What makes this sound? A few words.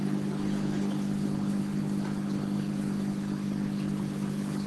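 aquarium pump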